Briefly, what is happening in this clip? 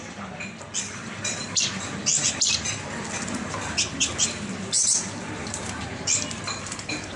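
Javan fulvetta (wergan Jawa) giving short, high chirps, singly and in quick clusters.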